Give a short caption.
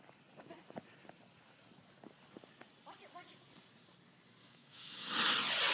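A firework's fuse fizzing faintly with small crackles.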